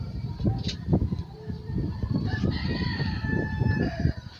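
A long, drawn-out animal call in the background, rising and then held for about two seconds near the middle, over irregular low thumping.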